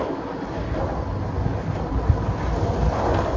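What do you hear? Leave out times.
Skateboard wheels rolling over rough asphalt, a continuous gritty rumble.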